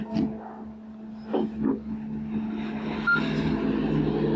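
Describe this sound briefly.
Samsung B310E feature phone's keypad beeping as digits are dialled.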